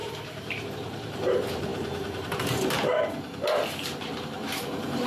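A dog barking three times in short barks, about one and a half, two and a half and three and a half seconds in, over a steady background hum.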